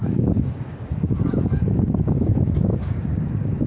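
A flock of geese honking as they fly overhead, a few faint calls about one and a half seconds in, over heavy wind rumble on the microphone.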